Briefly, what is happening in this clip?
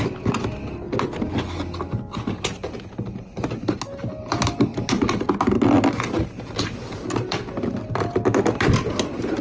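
Hands handling a corrugated cardboard laptop box: a run of taps, scrapes and rustles as fingers slide along and pry at the lid, with thunks as the box is tilted and set down, one sharper knock late on.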